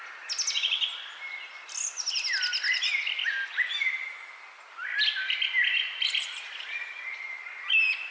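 Songbirds singing in the background: several short phrases of quick, high chirps and trills.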